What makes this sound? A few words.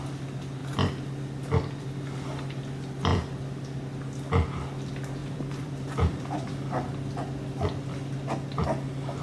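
pig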